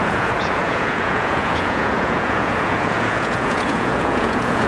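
Steady, even roar of road traffic.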